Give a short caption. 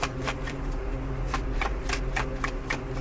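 A deck of tarot cards being shuffled by hand.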